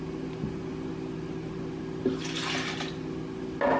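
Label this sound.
pouring liquid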